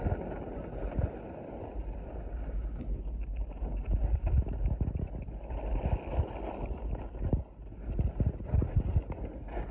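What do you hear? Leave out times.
Wind rushing and buffeting the microphone of a phone sealed in a waterproof pack during a downhill ski run, with skis hissing over the snow. The rush swells and fades unevenly.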